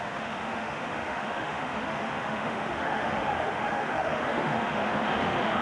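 Large stadium crowd cheering and shouting, a steady wash of noise that swells gradually as the opening kickoff nears.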